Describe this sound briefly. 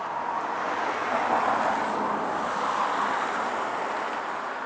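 A vehicle passing by.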